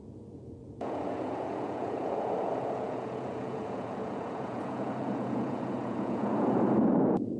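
C-27J Spartan twin-turboprop transport on landing, its engines and propellers running. The sound is fainter at first, jumps suddenly to a loud rush about half a second in, swells near the end, and cuts off abruptly.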